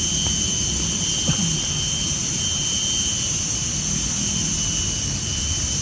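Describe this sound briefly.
A chorus of rainforest insects drones steadily at a high pitch, over a faint low rumble.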